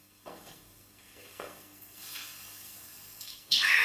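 Footsteps on a hard floor, about one a second, followed near the end by a louder scrape and creak as an office chair is sat in.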